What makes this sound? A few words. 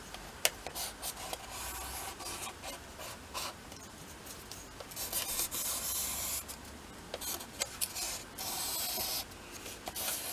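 drawing on paper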